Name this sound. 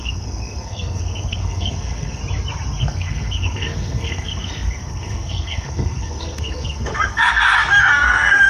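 rooster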